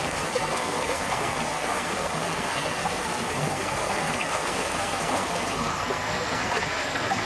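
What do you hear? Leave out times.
Creek water running steadily over rocks, a constant rushing.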